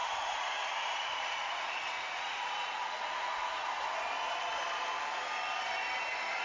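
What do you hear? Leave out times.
Concert audience applauding and cheering after an orchestral performance.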